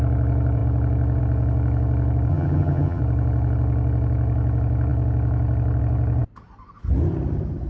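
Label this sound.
car exhaust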